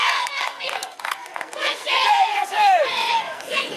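A high-school cheerleading squad clapping a steady beat of sharp claps, then shouting a cheer in high voices from about two seconds in.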